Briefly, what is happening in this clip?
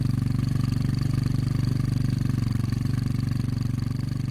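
Yamaha XT660Z's single-cylinder four-stroke engine held steady at about 3000 rpm, heard through a Dominator aftermarket exhaust fitted with its medium dB killer baffle.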